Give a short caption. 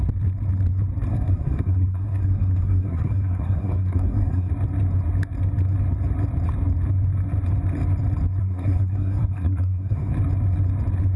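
Steady, loud low rumble from a seat-post-mounted GoPro Hero 2 on a moving bicycle: road vibration through the mount and wind on the camera housing, with a strong low hum.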